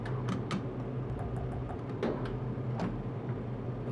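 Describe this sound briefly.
Toaster oven's glass door being shut and opened again, with several short metal clanks and clicks from the door and from pliers against the wire rack, over a steady low hum.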